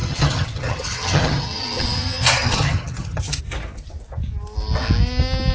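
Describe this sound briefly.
Alpaca humming.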